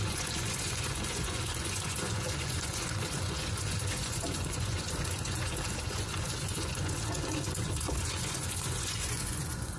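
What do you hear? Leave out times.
Rice-and-egg batter deep-frying in hot oil in a pan: a loud, steady sizzle with scattered sharp crackles.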